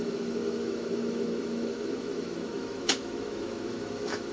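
Cooling fan of a homemade ammo-can LED flashlight, running with a steady hum. A single sharp click comes about three seconds in.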